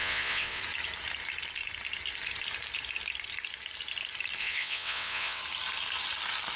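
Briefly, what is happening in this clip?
Pork chops frying in a non-stick frying pan.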